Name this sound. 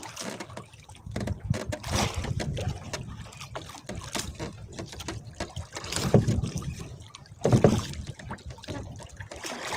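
water lapping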